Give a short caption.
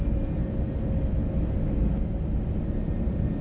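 Airbus A321neo cabin noise on final approach: a steady rush of airflow and its Pratt & Whitney PW1100G geared turbofan engines, with a faint droning tone underneath.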